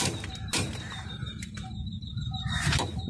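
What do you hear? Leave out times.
Hammer blows on a long metal screwdriver driven into a cast-iron cylinder liner, splitting the old liner along a crack to free it from the diesel engine block.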